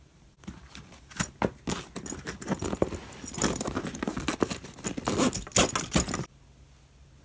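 Zip of a fabric floorball bag being pulled open and the bag's contents handled: rustling cloth with a run of small metallic clicks and jingles from the zipper pulls. It stops abruptly near the end.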